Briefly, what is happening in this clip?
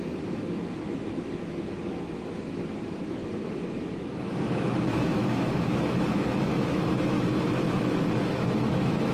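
Steady roar of a gas forge burner, with a few sharp hammer strikes on hot steel at the anvil.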